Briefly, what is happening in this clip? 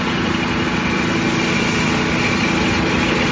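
Sawmill head saw running and cutting along a large log on the carriage, squaring off a side, over a steady machine drone. The higher, brighter part of the sound comes and goes a few times as the cut goes on.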